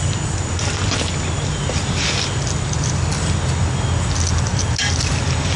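Footsteps and the handling of small tools and screws: scattered light knocks and rustles, with one sharp click about four and a half seconds in, over a steady low hum.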